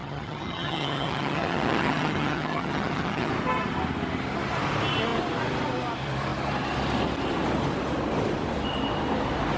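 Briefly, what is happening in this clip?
Busy city street traffic: bus, taxi and car engines running past close by, with frequent short horn toots. The sound changes abruptly a few times.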